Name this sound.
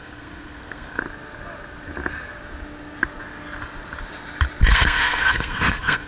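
snowboard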